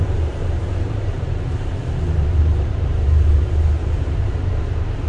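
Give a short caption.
A 1980s Hitachi lift travelling between floors.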